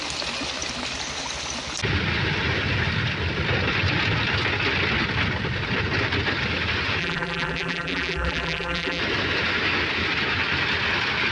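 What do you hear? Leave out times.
Floodwater rushing steadily down a street.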